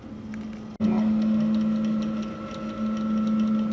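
A 3D printer at work: its motors hum on one steady tone, with faint light ticking. The hum is much louder and closer from about a second in.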